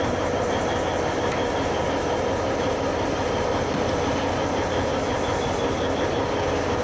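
Alishan Forest Railway diesel locomotive idling steadily at the station platform, a constant running hum with a steady tone. A single sharp click about three and a half seconds in.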